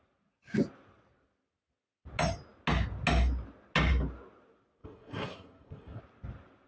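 A hand hammer striking repeatedly during the repair of the grinder's armature. There are about seven sharp, irregularly spaced knocks; the heaviest come in the middle and near the end.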